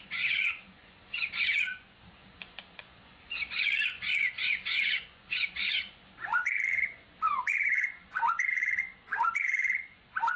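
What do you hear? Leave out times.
White-rumped shama singing.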